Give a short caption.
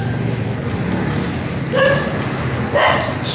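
Dogs barking.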